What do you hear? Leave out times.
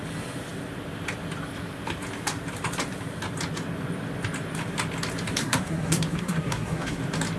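Raindrops tapping on a window pane in a thunderstorm.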